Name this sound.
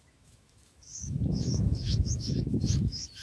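bird chicks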